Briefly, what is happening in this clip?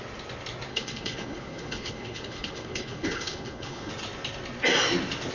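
Pen scratching on a sheet of paper as a note is written by hand, with scattered small clicks and taps.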